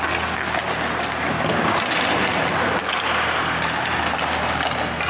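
Ice rink sound during a hockey practice: a steady rush of skates on the ice with scattered sharp clicks of sticks and pucks, over a low steady hum.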